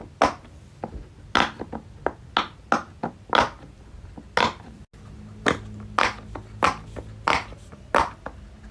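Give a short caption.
Silicone push-pop fidget toys (a simple dimple and pop-its) being pressed one bubble at a time.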